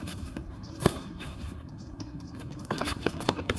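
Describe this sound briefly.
Tennis rally on a hard court: sharp pops of racket strings striking the ball and the ball bouncing, with quick footsteps and shoe scuffs on the court.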